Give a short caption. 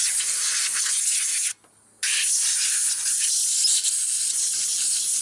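A cleaning spray hissing in long spurts onto an aluminium motorcycle engine case cover.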